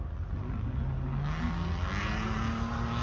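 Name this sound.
vehicle engine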